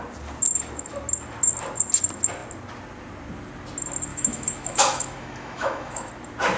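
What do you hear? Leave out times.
Maine Coon kitten playing with a dangled wand toy, with small animal sounds and runs of quick, light, high ticking in bursts.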